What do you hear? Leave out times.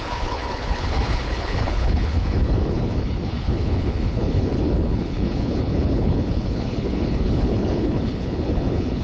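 A train passing at high speed: a loud, continuous rush of rail and air noise.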